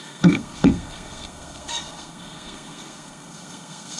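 Two heavy cleaver chops about half a second apart, the blade cutting through a chicken's leg joint into a wooden cutting board, then a lighter knock near the end.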